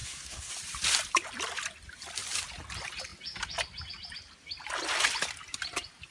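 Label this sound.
water splashing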